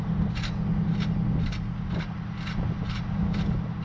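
Steady low drone of an idling vehicle engine, with a run of sharp metallic clicks about two a second as a fire hose coupling is turned on the outlet.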